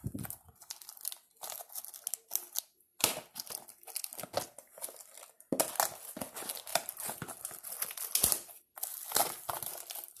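Plastic trading-card packaging crinkling and tearing, in scattered crackles at first and then a dense, louder run of crinkling from about halfway through.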